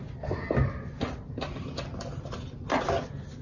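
Cardboard packaging being handled: rustling and light knocks as a box is moved and a paper insert is lifted out, with a sharper clack about two and a half seconds in.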